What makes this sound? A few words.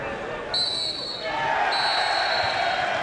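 whistle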